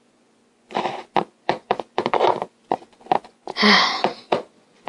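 Hard plastic toy pony figures tapped and walked across a hard floor, giving a run of about a dozen sharp, irregular clicks. A short breathy sound comes about four seconds in.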